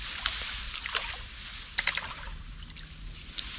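Water sloshing and splashing as a submerged turtle trap is hauled up out of the river, with a few sharp clicks from the trap a little past one and a half seconds in.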